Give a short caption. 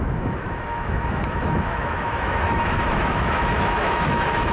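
Airbus A330-300 jet airliner taking off: a loud, steady jet engine roar with a whine that drifts slowly down in pitch.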